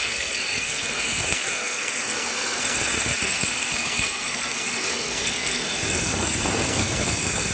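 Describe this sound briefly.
Electric angle grinder cutting a channel into a brick wall for wiring conduit: a steady, high-pitched whine and grinding of the disc in the brick.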